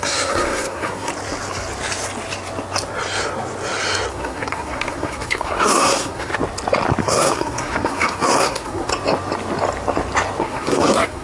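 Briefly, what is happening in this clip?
Close-miked eating: biting and chewing crispy fried snacks, with irregular crunches and wet mouth sounds.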